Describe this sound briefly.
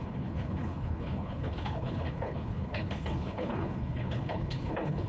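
Irregular clicks, taps and small knocks of plastic and metal parts being handled inside a Lavazza Espresso Point EP 2100 espresso machine's casing while it is being taken apart.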